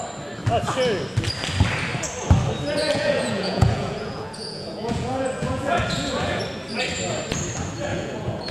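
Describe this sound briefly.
Live basketball game in a gym: the ball dribbling on the hardwood floor, sneakers squeaking and players calling out, all echoing in the large hall.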